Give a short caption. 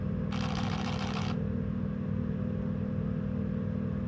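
A tiny 8×16 mm coreless DC motor in a fishing-lure prototype runs steadily, spinning plastic wing blades that beat the water in a basin, with a continuous buzz.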